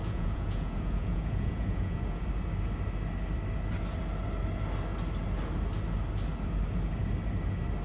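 Steady industrial machinery noise: a continuous low rumble with a steady hum, and scattered light clicks and rattles.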